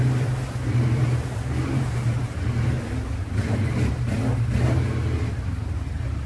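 ATV (quad bike) engine running with a steady low drone while riding through a shallow rocky stream bed, with a few brief bumps about three and a half to four and a half seconds in.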